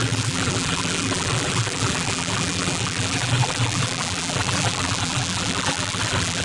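Several Märklin H0 model trains rolling on metal M-track, a steady, even rushing rattle of many wheels on the stamped tinplate rails.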